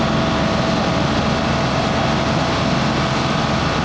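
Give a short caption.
Fishing boat's engine running steadily under way through rough sea, a constant drone with a steady whine over it.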